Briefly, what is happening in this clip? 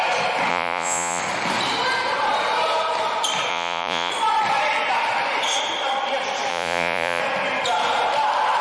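Live futsal play in a large echoing sports hall: the ball being kicked and bouncing on the hardwood floor, players' shoes squeaking, and voices calling out across the court.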